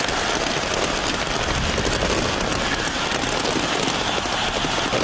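Large stadium crowd cheering as a steady dense roar, with a rapid crackle of firecrackers and fireworks going off throughout.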